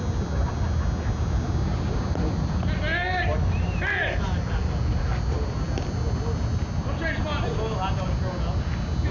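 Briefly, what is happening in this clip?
Outdoor ballfield ambience.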